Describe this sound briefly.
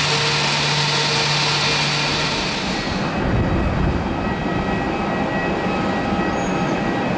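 Airbus A321's twin jet engines running at taxi idle: a steady whine with engine tones over a low hum.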